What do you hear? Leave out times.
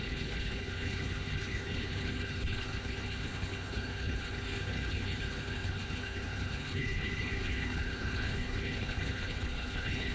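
Helicopter turbine engines and rotor running at a steady pitch while the helicopter sits on the helipad, heard from inside the cabin.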